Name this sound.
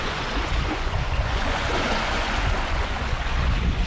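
waves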